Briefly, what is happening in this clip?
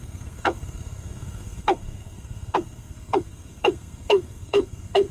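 Watercock calling.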